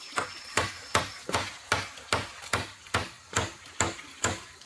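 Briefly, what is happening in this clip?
Hammer driving nails into the wooden backrest rail of a plank bench.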